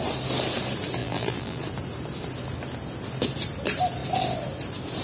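Steady high-pitched drone of insects in the forest, with a few sharp clicks, the loudest about three and a half seconds in, and a short bird call just after it.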